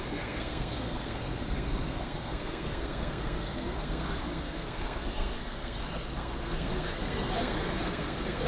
橋仔村, Beigan Township - Small fishing village
Small port, Sound of the waves, tourists
馬祖列島 (Lienchiang), 福建省 (Fujian), Mainland - Taiwan Border, 13 October 2014